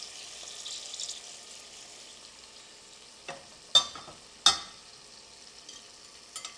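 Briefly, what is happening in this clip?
Beef frying in its soy-sauce marinade with onion and garlic, a steady faint sizzle with a few small pops.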